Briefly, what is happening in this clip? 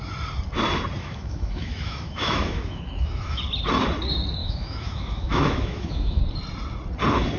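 A person blowing into a small hobo stove to revive a fire that keeps going out.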